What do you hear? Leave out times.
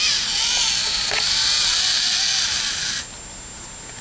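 LEGO Mindstorms NXT robot's drive motors whining, the pitch constantly sliding up and down as the motor speeds change while it steers along a line.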